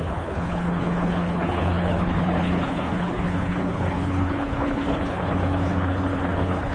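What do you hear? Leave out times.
Outdoor urban ambience dominated by a steady low engine hum and traffic noise.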